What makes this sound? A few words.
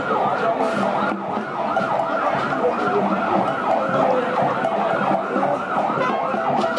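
siren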